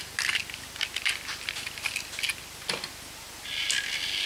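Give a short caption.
Plastic Plarail toy train cars clicking and rattling as they are handled and coupled.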